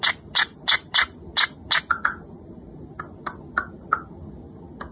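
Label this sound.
Java sparrow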